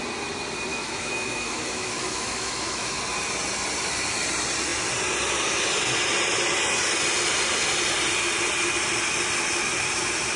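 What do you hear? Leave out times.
Semi-automatic filter bag body welding machine running while it seals the seam of filter felt.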